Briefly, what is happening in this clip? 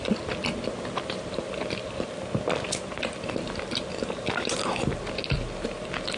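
Close-miked chewing of soft donut: many small wet smacks and clicks of the mouth.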